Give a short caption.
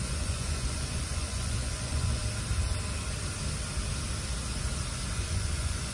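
Scania OmniExpress coach's air-conditioning blowing with a loud, steady hiss, heard inside the passenger cabin over a low engine and road rumble.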